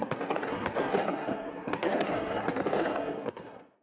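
Fireworks crackling, with about five sharp louder pops scattered through, then fading out near the end.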